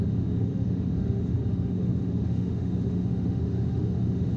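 Steady low drone of engine and road noise inside a vehicle cruising at highway speed.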